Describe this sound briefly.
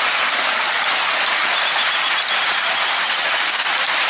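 Steady rain falling in a forest: an even hiss with a few louder single drops.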